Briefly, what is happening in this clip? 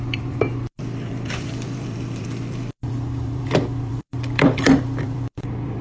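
A steady low electrical hum, with scattered light clicks and taps from handling kitchenware.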